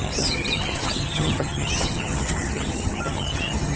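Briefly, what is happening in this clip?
Several wild birds chirping and calling in short rising and falling notes, with a low wind rumble on the microphone underneath.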